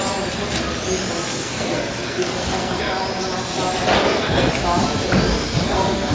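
Electric RC touring cars racing on an indoor track, their motors whining and rising and falling in pitch as they speed up and slow down, with voices in the background.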